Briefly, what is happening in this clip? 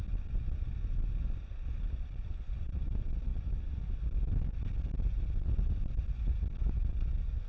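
Wind buffeting a side-mounted camera microphone over the low rumble of an SUV's tyres and running gear on a sandy dirt trail.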